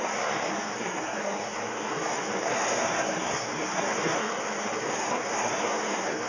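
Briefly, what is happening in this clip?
Water rushing and splashing steadily along the hull of a moving boat, with a faint low hum from its motor underneath.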